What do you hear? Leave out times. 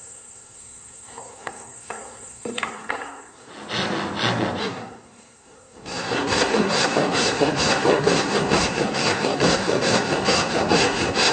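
A sanding block rubbing along a wooden board's edge in fast, even strokes.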